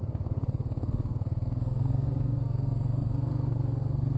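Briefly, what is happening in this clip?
Honda ATV's single-cylinder four-stroke engine running at a steady cruising speed, its pitch wavering only slightly.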